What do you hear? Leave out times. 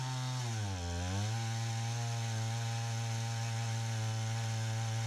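Husqvarna 395XP two-stroke chainsaw with a four-foot bar on an Alaskan chainsaw mill, running at full throttle while ripping a slab lengthwise through a log.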